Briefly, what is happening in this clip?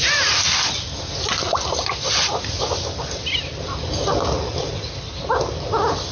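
A flock of sandgrouse calling as it flies over.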